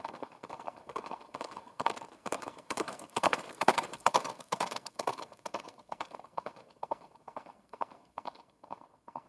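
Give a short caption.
Horse hooves clip-clopping on a hard surface in a quick, dense rhythm that swells and eases several times.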